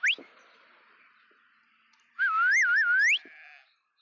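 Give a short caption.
A person whistling to call sheep to their grain: about six loud phrases of quick warbling whistles, each ending in a sharp rising sweep.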